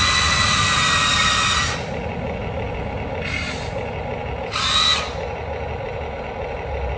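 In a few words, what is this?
RC excavator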